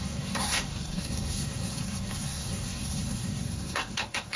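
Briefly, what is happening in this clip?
Fried rice sizzling on a Pit Boss portable flat-top griddle.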